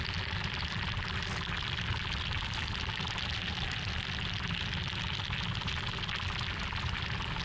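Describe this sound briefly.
Sound-design ambience: a steady, dense crackling fizz over a low rumble.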